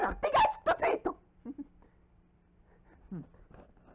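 High-pitched, whiny vocal sounds, loud for about a second and a half and then stopping, followed by quiet with a faint hum.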